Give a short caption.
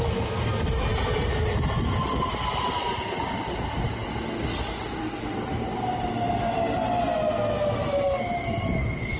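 JR West electric commuter train running past at close range while slowing, its motor whine gliding steadily down in pitch over a low rumble of the wheels on the rails.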